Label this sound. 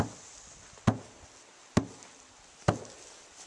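percussion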